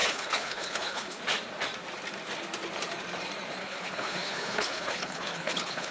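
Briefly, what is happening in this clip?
Narrow-gauge electric tram of the Seaton Tramway running along its track, heard from on board: a steady rumble of wheels on rail with irregular clicks and knocks.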